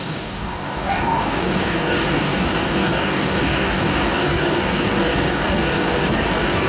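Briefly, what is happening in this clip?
Class 390 Pendolino electric train moving along the platform, with a steady hum and running noise.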